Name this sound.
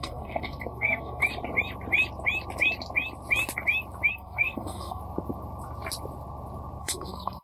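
bird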